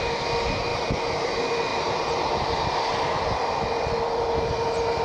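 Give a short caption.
Airbus A320's twin jet engines at taxi power: a steady whine with several held tones over a rushing hiss.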